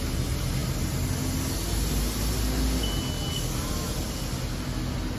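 A Scania OmniCity bus's diesel engine running with a steady low drone as the bus travels, heard from inside the passenger saloon. A short high beep sounds about two and a half seconds in.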